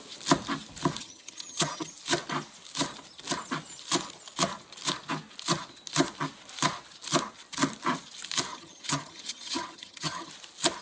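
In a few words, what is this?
knife chopping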